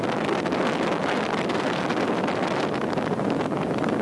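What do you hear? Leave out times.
Steady wind rushing and buffeting over the microphone aboard a sightseeing boat under way, mixed with the boat's own rushing noise over open water.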